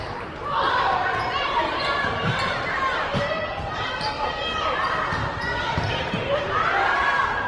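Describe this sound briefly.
Indoor volleyball play in a gymnasium: the ball being struck and bouncing, with players calling out and spectators talking throughout, all echoing in the large hall.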